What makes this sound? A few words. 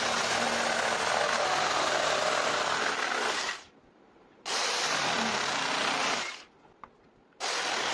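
jigsaw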